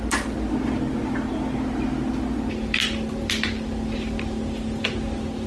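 A sharp click as slatted window blinds are tugged open. Then, from about two and a half seconds in, a few more sharp clicks as the plastic cap of a soda bottle is twisted off and its seal ring snaps. A steady low hum runs underneath.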